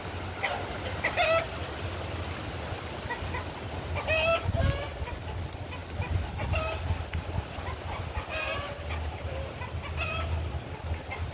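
Free-roaming chickens, roosters and hens, calling in short clucks and squawks every second or two, with a low rumble underneath.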